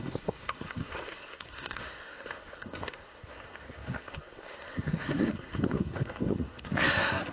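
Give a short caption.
Footsteps on a dirt track and rubbing of a handheld camera: irregular soft scuffs and knocks.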